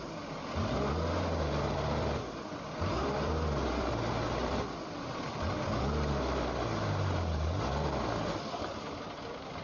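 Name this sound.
truck engine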